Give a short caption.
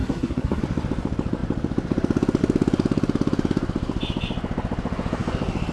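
A motor scooter's small engine running while riding, heard close up with a steady low rumble.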